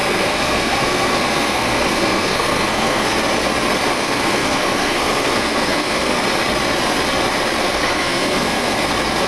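Handheld gas torch burning with a steady, loud hiss of its flame.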